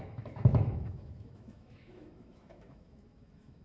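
A quick cluster of knocks and thumps on a wooden stage floor, the heaviest just over half a second in, dying away within about a second; faint room sound follows.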